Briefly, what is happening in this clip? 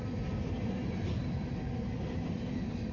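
Union Pacific freight train of covered hopper cars passing close by: a loud, steady rumble of steel wheels running on the rails.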